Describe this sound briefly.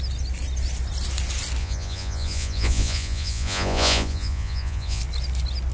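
Small birds chirping rapidly and repeatedly in the background. A few sharp clicks and a brief rustle come through.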